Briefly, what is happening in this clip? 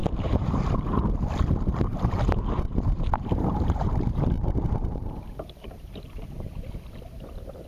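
Gusty wind buffeting the microphone over the splashing of kayak paddle strokes on choppy lake water.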